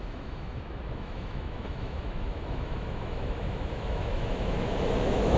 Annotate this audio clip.
Train arriving and departing, Khotkovo station around 18.30 10 Oct 2021
binaural, locomotive, Moscow, passing, railroad, rail-way, region, trains